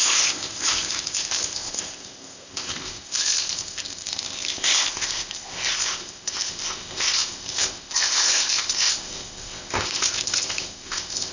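A crinkly gold foil hair cap rustling and crackling in irregular bursts as hands press and tuck it into place over the hair, with a few short pauses.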